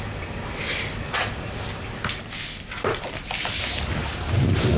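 Handling noises of a person shifting on a leather sofa: a few soft clicks and rustles, then louder low bumps and shuffling near the end as she starts to get up.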